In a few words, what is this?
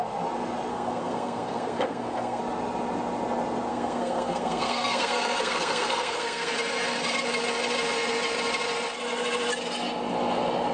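bandsaw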